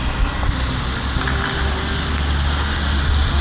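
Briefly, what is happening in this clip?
Wind buffeting the microphone in a steady, fluttering low rumble over a faint outdoor hiss.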